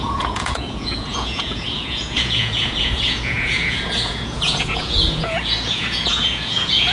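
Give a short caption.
Small birds chirping and calling in the background.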